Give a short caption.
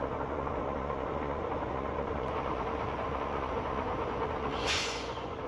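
Heavy machinery engine running steadily, a constant drone with a held hum.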